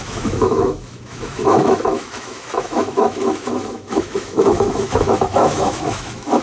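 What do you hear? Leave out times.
A thin plastic bag rustling and crinkling as hands rummage in it, in uneven spells with short pauses.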